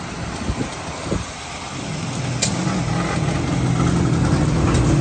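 A motorcycle passing close on a wet road, its engine hum growing steadily louder over the hiss of heavy rain, then cutting off abruptly just before the end.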